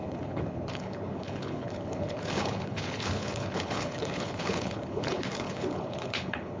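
Thin plastic bag crinkling and rustling as hands open it, dense for a few seconds and then sparser. Near the end come a couple of sharper crackling snaps.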